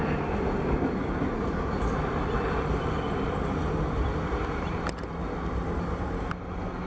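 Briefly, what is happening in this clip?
Vintage 1920s subway train of BMT Standard and D-type Triplex cars running past on the tracks.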